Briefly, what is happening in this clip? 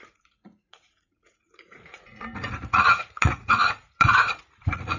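Metal spoon and fork scraping and clinking against a heavy cast-iron frying pan, with chewing in between.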